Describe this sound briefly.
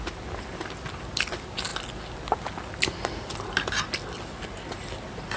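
Close-miked chewing: irregular wet mouth clicks and smacks as a mouthful of food is chewed.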